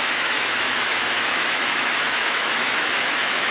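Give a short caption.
Waterfall with its water rushing steadily.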